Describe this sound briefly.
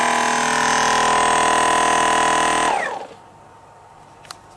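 Theragun PRO percussive massage gun switched on and run in the air.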